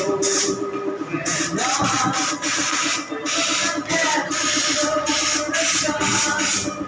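Liquid glugging and splashing in uneven spurts as it is poured from a plastic jerry can into a plastic basin.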